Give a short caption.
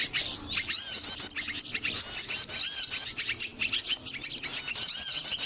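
Small-bird lure call recording: a loud, dense chatter of rapid high chirps and trills, with brighter phrases coming again and again.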